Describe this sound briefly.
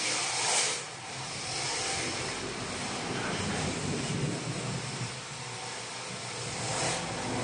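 A steady rumbling background noise.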